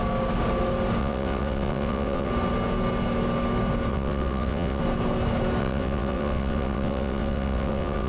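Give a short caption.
Daimler Ferret Scout Mk.1/2 armoured car driving on a paved road, its Rolls-Royce B60 six-cylinder petrol engine running at a steady speed.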